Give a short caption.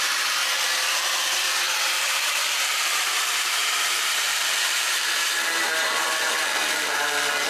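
Corded angle grinder with a cut-off wheel cutting steel to widen the mounting hole for a fifth-wheel landing gear leg.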